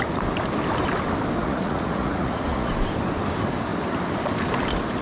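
River water rushing steadily past rocks, with a couple of faint ticks.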